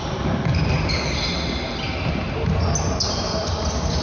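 Floorball play in a large sports hall: players' sneakers squeaking on the court floor, with a few sharp clacks of sticks and the plastic ball, the loudest a little after three seconds in.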